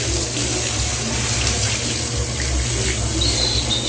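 Water running steadily, splashing over a wet puppy and onto a tiled floor.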